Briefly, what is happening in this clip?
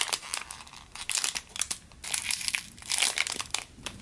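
Clear plastic packaging crinkling in repeated bursts as fingers squeeze a squishy toy through its sealed bag and handle the wrapper.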